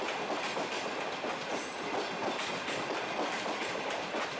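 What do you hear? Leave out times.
Passenger train coaches rolling past, their wheels clattering over rail joints with a few brief high squeals. The sound fades steadily as the last coach moves away down the track.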